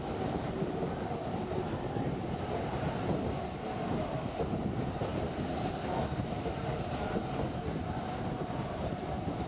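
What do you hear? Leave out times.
A JR East E233-series and E231-series mixed commuter train running along the platform as it slows to stop, with a steady rumble and wheel clatter.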